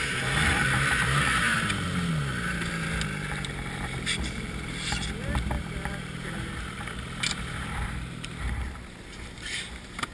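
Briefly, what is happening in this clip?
A snowmobile engine idling.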